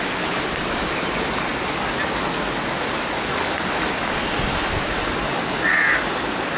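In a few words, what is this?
crow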